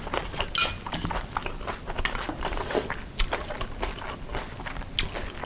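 Close-miked chewing and crunching of jajangmyeon with sliced cheongyang chili peppers, with small wet mouth clicks throughout. About half a second in, a sharp click of chopsticks against the glass bowl rings briefly.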